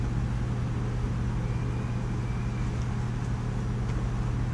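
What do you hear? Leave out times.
Propane burner running steadily under a cast iron disco wok, a constant low rumble with an even hiss above it, as the wok is heated for seasoning.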